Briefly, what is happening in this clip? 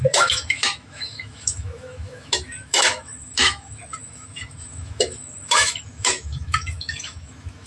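Scattered clinks and knocks of utensils against an aluminium kadhai while cooking oil is poured into it.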